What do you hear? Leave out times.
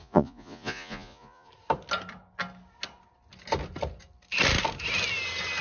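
Metal clinks and knocks from tools and exhaust hardware under a car.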